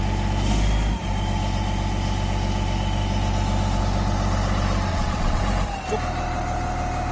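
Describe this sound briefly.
Komatsu D85EX-15 bulldozer's six-cylinder diesel engine idling steadily.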